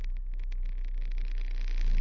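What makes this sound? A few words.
truck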